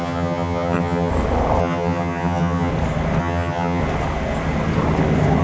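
A steady low engine drone whose tone grows stronger near the end, with a single light click about half a second in.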